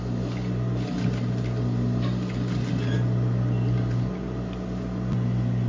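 Steady low hum of an industrial sewing machine's motor running, with light clicks and rustling of fabric being handled at the needle.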